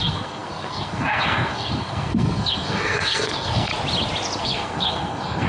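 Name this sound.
bird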